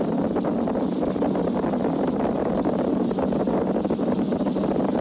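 Outboard motor running at speed while towing a tube, together with rushing wake water and wind blowing on the microphone, as one loud, steady noise.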